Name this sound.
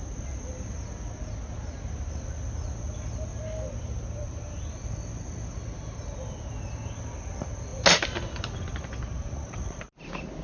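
gunshot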